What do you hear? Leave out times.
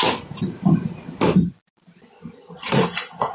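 Hand crafting work: two bursts of quick scratchy strokes.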